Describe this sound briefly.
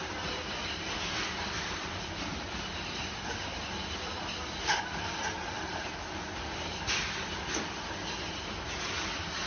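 Automatic six-head pneumatic paint filling machine and its can conveyor running: a steady mechanical running noise with a handful of sharp clacks at irregular intervals.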